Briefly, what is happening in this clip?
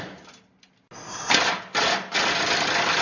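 Metal clicking at a socket and extension.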